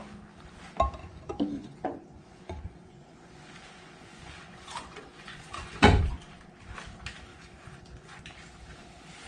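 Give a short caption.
Irregular knocks, clinks and crackles at a wood-burning stove as kindling is laid in and starts to burn.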